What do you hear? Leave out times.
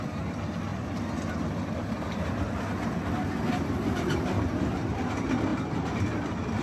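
Small kiddie-ride train running around its circular track: a steady low rumble of the cars rolling on the rails, with occasional light clicks.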